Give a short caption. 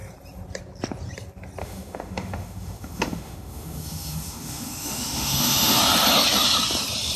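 Hobby King Rattler RC truck running on a 2S LiPo across grass: a mechanical whir and scattered clicks from its drivetrain and tyres.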